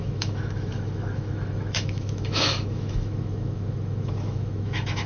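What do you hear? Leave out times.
A Jane Davenport Mermaid marker being handled.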